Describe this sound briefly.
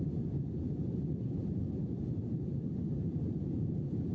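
Steady, low cabin noise of a jet airliner in flight, the engines and airflow heard from a window seat.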